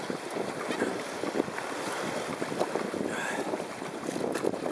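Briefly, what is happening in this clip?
Fast-flowing river water rushing around a paddled boat, with irregular paddle splashes and knocks, and wind buffeting the microphone.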